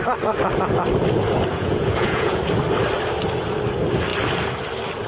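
Sea-Doo GTi jetski engine running steadily out on the water as the rider carves turns, with wind buffeting the microphone; the engine tone fades after about four and a half seconds. A quick string of about six short high-pitched yelps in the first second.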